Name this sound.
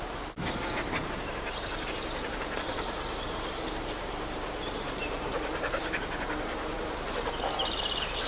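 songbird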